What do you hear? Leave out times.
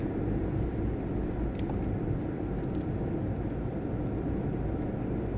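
Car driving at a steady speed.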